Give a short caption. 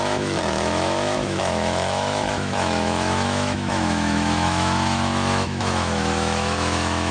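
Harley-Davidson Dyna's V-twin engine running and being blipped.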